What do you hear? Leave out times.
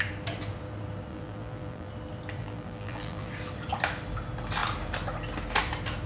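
Scissors snipping open a plastic bag of milk.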